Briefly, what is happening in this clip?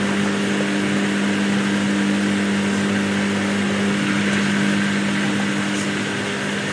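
Samsung Ecobubble 8kg front-load washing machine running mid-wash, a steady, even motor hum.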